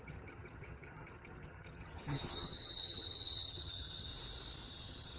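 Forest insects buzzing high-pitched. The buzz pulses faintly at first, swells about two seconds in to its loudest for about a second, then settles into a steady, softer drone.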